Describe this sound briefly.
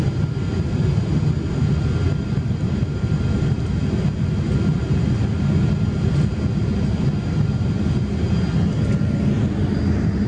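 Steady low cabin noise inside a Boeing 787 Dreamliner in flight: engine and airflow noise without a break, heard shortly after takeoff while the aircraft is still climbing out at low speed. A faint steady whine sits over the low noise.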